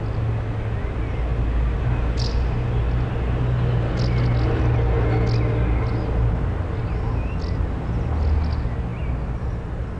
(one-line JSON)
{"title": "Perugia, Italia - a quite terrace", "date": "2014-05-21 18:14:00", "description": "a quite terrace, birds and traffic from long distance\n[XY: smk-h8k -> fr2le]", "latitude": "43.11", "longitude": "12.39", "altitude": "456", "timezone": "Europe/Rome"}